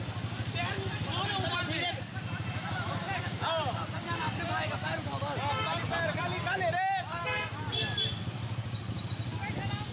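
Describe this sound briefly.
A steady engine drone runs throughout, with distant voices calling out over it now and then.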